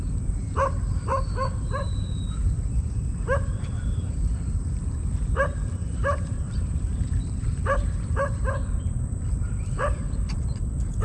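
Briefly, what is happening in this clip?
Dog barking, short barks coming singly or in quick runs of two to four, over a steady low rumble and a thin high whine.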